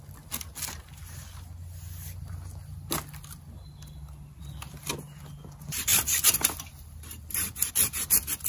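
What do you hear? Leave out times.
Curved hand pruning saw cutting through splintered wood in irregular strokes.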